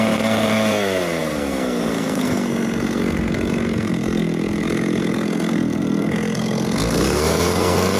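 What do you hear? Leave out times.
McCulloch Pro Mac 650 two-stroke chainsaw with an ungoverned carburettor, running out of the wood.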